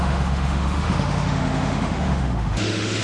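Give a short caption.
1977 GMC truck's gasoline engine running soon after a cold start, its revs rising and falling several times.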